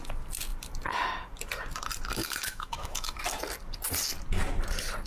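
Cooked hermit crab shells cracking and crackling as they are pulled apart by hand, mixed with crunching and chewing close to the microphone. It is loudest from about three and a half seconds in.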